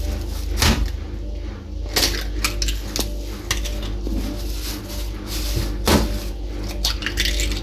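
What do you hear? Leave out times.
Incubated eggs being cracked open by hand over a plastic bag.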